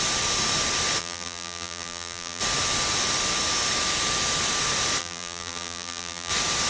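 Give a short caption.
MBO T49 buckle paper folder running at full speed, feeding and letter-folding sheets with a steady hiss and a high whine.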